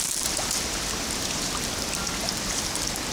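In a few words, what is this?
footsteps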